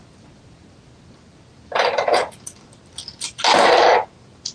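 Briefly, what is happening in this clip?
An African grey parrot rummaging with its beak in a plastic cash tray of toy money.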